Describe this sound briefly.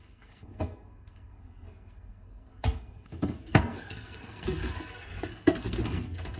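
Kitchen clatter of a pot and a metal colander as boiled potato wedges are drained.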